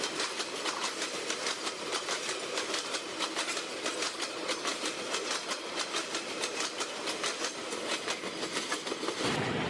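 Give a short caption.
Diesel-hauled passenger train passing close at speed, its wheels clattering in rapid, evenly repeating clicks over the rail joints.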